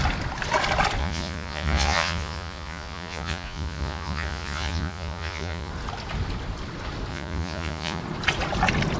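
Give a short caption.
Wind buffeting the microphone over water splashing and lapping at a rocky edge, with irregular short splashes and knocks as a caught fish is held in the shallows for release.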